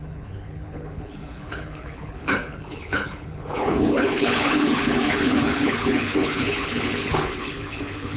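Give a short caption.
Ceramic toilet with a push-button flush: two sharp clicks.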